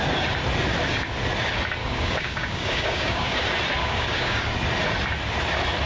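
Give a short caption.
Electric trains passing on wet track in rain: a steady rolling rumble with wheel clatter, recorded across more than one pass.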